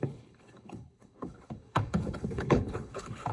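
Scattered knocks and thumps of hands working at the cover of a Buick Regal's heater-core case to free it, with a sharp knock near the end.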